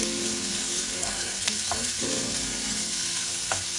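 Chopped meat, onion and garlic sizzling in oil in a hot granite-coated wok as they are stirred with a wooden spatula, with a few sharp taps and scrapes of the spatula on the pan.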